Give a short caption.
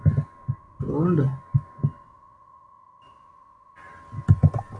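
Muffled, indistinct speech in three short stretches, with a few sharp clicks, over a faint steady high-pitched tone.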